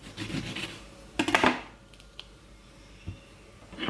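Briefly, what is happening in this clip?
Kitchen food-prep handling noises: a lemon being cut and squeezed by hand over a plate, heard as a few short rasping, rubbing sounds.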